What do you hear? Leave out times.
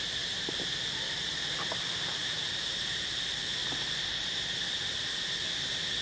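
Steady, high-pitched drone of an insect chorus, unchanging throughout.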